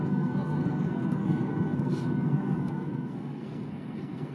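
Boeing 737-800 cabin noise on the ground: a steady low rumble from the engines and air system, with a thin steady whine on top. It drops in level about three seconds in.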